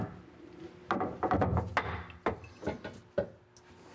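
Steel machine vise being set down and shifted on a CNC mill's T-slot table: an irregular run of metal clunks and short scrapes, the loudest right at the start.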